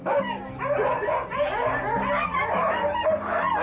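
A team of harnessed sled dogs barking, yipping and whining all at once, many voices overlapping. This is the excited clamour of a dog team eager to pull before a run.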